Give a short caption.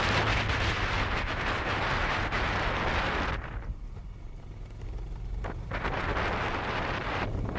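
Wind rushing over the camera microphone on a moving Royal Enfield Himalayan, with the single-cylinder engine's steady low hum underneath.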